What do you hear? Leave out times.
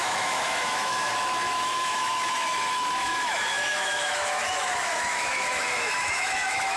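Concert crowd cheering and applauding, with long high shouts held above the clapping.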